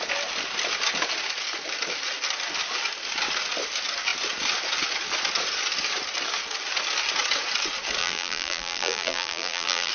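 Horse-drawn cart on the move: a steady clatter and rattle of the cart and its wheels over the road, full of small clicks and clinks.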